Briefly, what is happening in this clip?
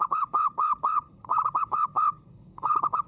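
Zebra dove (perkutut) cooing.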